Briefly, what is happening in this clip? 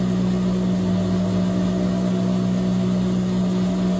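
Industrial lockstitch sewing machine (Juki DDL) with its motor humming steadily.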